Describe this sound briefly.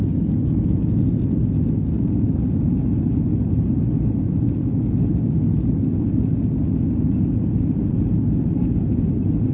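Steady jet engine and airflow rumble heard inside the cabin of a jet airliner on approach, with the wing flaps extended.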